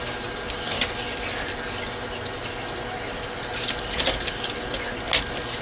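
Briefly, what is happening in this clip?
Scattered sharp plastic clicks and knocks as the bottom cover of an MSI Wind U123 netbook is handled and pried off its plastic chassis.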